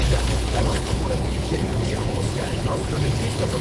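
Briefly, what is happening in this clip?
Car driving on a wet road, heard from inside the cabin: a steady low engine and road drone with tyre hiss from the wet surface.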